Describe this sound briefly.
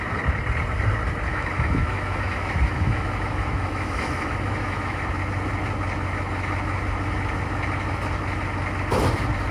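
Ford 6.9 L IDI diesel V8 running on a cold day.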